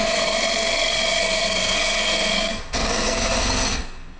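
Cordless drill running at speed, spinning a length of wood through a homemade steel dowel plate to shave it into a round dowel. It stops briefly just before three seconds in, runs again for about a second, then stops near the end.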